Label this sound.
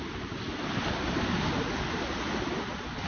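ocean waves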